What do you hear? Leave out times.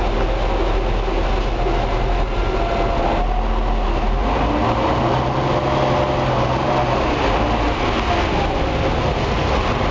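Gardner 6LXCT six-cylinder turbocharged diesel of a Leyland Olympian double-decker bus, heard from inside the lower saloon.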